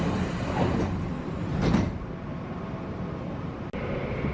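Commuter train's sliding doors closing: a hiss, then a thud as they shut about two seconds in. About four seconds in, the train is heard running along with a steady hum.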